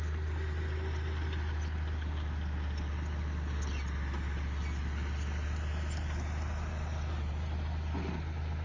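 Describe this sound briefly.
Crawler bulldozer's diesel engine running steadily and loudly.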